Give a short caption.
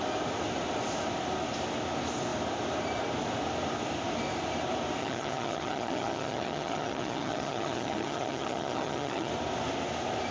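Industrial laundry machinery running with a loud, steady drone that does not change.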